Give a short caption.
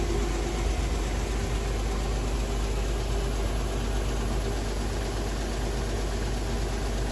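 Bulk feed tanker truck's engine running steadily with an even mechanical hum.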